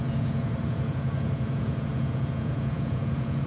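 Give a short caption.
Airport passenger bus running at a steady low hum, heard from inside its cabin as it drives across the apron.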